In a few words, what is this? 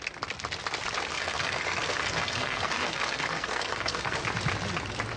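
group shout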